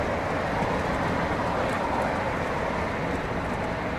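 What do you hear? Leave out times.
Car travelling at motorway speed: steady tyre, road and engine noise.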